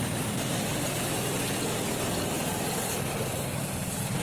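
Small engines of several children's mini snowmobiles running as they ride close by; a hiss in the sound drops away about three seconds in.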